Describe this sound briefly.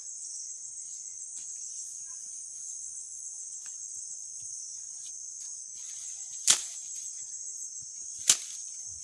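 A steady, high-pitched chorus of insects chirping.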